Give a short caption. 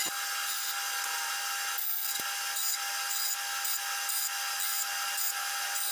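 Band saw running steadily with a whine and light clicks as it cuts small wooden angle blocks.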